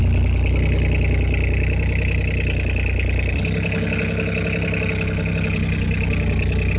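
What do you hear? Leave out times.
Takeuchi mini excavator's diesel engine running steadily while the machine is driven forward.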